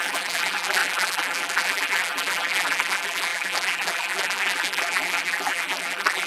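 Audience applauding: steady clapping that begins to fade near the end.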